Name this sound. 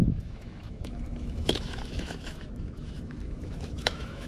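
fishing reel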